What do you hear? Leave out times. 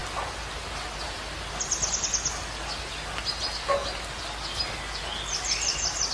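Water cascading over rocks in a small waterfall, a steady rushing, with songbirds singing over it.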